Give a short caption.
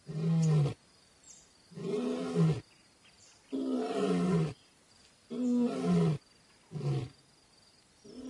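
Male lion roaring.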